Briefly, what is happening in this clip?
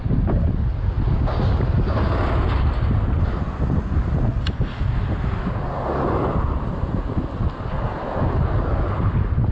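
Wind buffeting the microphone of a camera riding on a moving mountain bike.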